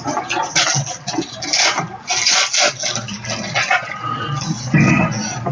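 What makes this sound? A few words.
foil wrapper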